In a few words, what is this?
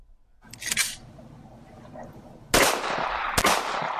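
pistol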